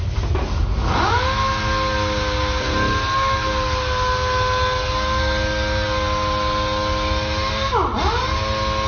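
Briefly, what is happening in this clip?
Pneumatic (air-powered) sander running with a steady whine and air hiss, its pitch dipping a few times.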